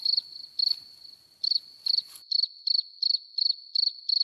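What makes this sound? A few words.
cricket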